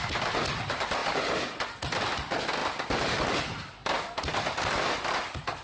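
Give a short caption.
Aerial fireworks shells bursting in rapid succession: a dense run of bangs and crackle.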